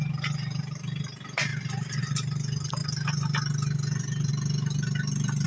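A steady low hum with scattered light clicks and rattles, and one sharp knock about a second in.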